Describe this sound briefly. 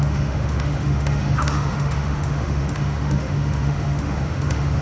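Steady low mechanical rumble of large air-moving fans in a big warehouse room, with a few scattered faint clicks.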